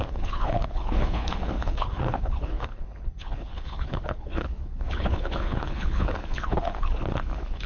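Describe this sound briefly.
Close-miked crunching and chewing of frozen milk ice, bite after bite.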